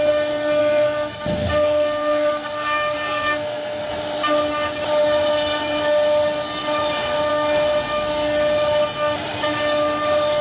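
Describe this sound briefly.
CNC router spindle whining at a steady high pitch while its bit carves grooves into a solid-wood panel.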